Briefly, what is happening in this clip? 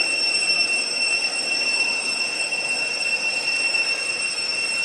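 Cicadas droning steadily: a continuous high-pitched buzz that holds one pitch without a break.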